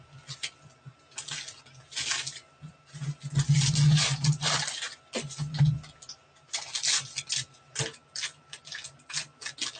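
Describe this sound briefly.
Foil trading-card pack wrappers crinkling and tearing as packs are ripped open and the cards handled, in quick irregular rustles and rips. A low rumble runs under a few stretches of the handling.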